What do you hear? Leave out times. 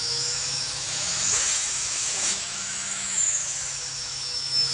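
Small angle grinder with a sanding disc running continuously while sanding a pine slab, its whine dipping and recovering in pitch as it is pressed into and eased off the wood.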